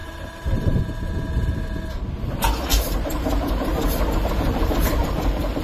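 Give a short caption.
Six-cylinder locomotive diesel engine started with its exhaust manifold removed.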